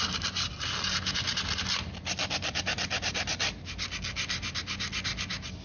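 Copper parts being rubbed by hand on sandpaper in quick, even back-and-forth strokes, roughening the surfaces so the solder will bond. The scraping grows softer in the last couple of seconds.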